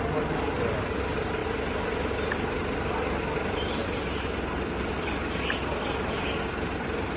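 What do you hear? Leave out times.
Steady outdoor background: a low rumble like distant traffic, with a faint steady hum and faint indistinct voices.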